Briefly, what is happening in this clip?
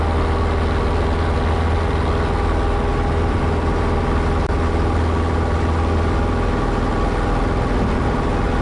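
Diamond DA-20 light aircraft's piston engine and propeller heard from inside the cockpit.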